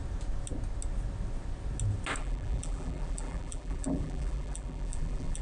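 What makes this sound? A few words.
stylus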